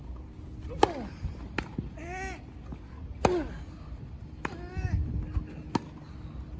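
Tennis rally on a grass court: five sharp racket-on-ball strikes spread over the few seconds, with short grunting cries from the players on some of the shots.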